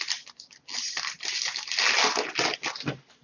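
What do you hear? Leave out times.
Crinkling and rustling of foil hockey-card pack wrappers and cards being handled.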